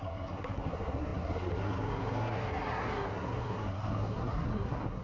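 An oncoming truck passes close by, its noise swelling to a peak about two and a half seconds in and then easing. Underneath, the rider's Kawasaki Versys 650 parallel-twin engine runs steadily.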